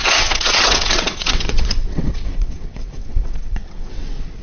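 Foil wrapper of a Panini football card pack crinkling for about two seconds as the cards are pulled out, then fainter clicks of the card stack being handled.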